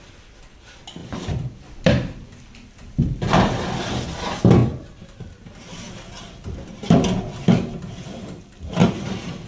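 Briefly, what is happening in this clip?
Metal baking trays clattering and scraping in an oven as they are handled with a tea towel: a series of sharp knocks with scraping between them, after a quiet start.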